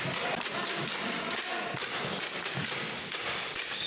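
Handball game play: a run of sharp knocks from the handball bouncing on the hall floor and being caught and passed, several a second at irregular intervals, over a steady background of players moving on court.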